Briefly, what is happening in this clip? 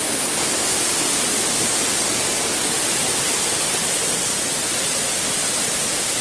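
A waterfall pouring down a rock face, rushing steadily and loudly.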